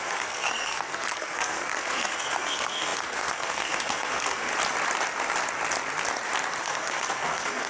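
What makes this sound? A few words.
applause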